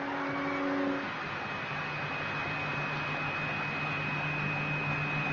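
A steady noisy hum with held tones; one pair of tones stops about a second in, and a low hum with a thin high tone takes over about one and a half seconds in.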